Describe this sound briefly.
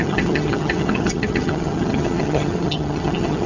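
Car engine idling, a steady low hum inside the cabin, with light irregular clicks from fingers tapping on a phone screen.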